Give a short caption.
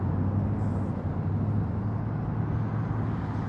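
Steady road traffic on a busy highway, a continuous rush of passing vehicles.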